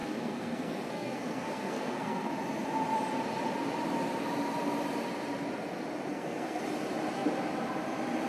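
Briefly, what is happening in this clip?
ICE T electric multiple unit, two sets coupled, pulling out of an underground station platform: wheels rolling and clacking past, with a slowly rising electric motor whine as the train gathers speed.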